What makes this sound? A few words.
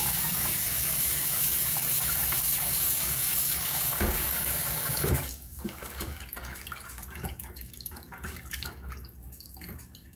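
kitchen faucet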